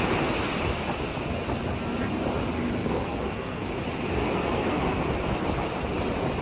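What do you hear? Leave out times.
Choppy lake waves washing and lapping, with wind buffeting the microphone.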